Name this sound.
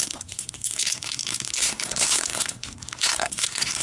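card pack wrapper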